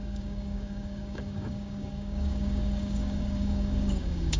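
Steady low hum and rumble of a car, heard from inside the cabin; the hum drops slightly in pitch about four seconds in.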